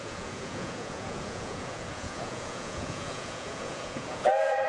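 A steam locomotive's whistle blows one loud blast, sounding several tones at once, starting suddenly about four and a half seconds in and still going at the end. Before it there is only a steady background hiss and rumble.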